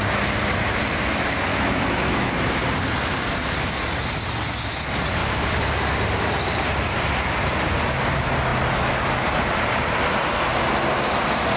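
Steady highway traffic noise from cars and heavy trucks passing close by: a continuous rush of tyre noise with an engine drone rising at the start and again about eight seconds in.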